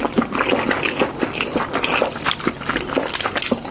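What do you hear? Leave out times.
Close-miked eating of malatang noodle soup: wet chewing and slurping with many small mouth clicks, and soft taps of the spoon and chopsticks.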